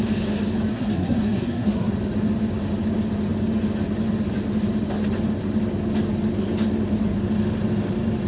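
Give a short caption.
Scania DC9-16-230 five-cylinder diesel engine of a Scania K230UB bus running at a steady speed, heard from inside the bus as a constant low drone.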